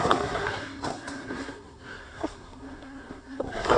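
Rustling and scraping of clothing and gear against a wooden bunker as a paintball player shifts position, with a few faint sharp pops in between. The rustling builds again near the end.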